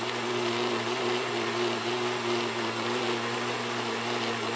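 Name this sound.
blender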